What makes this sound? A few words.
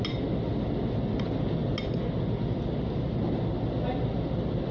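tableware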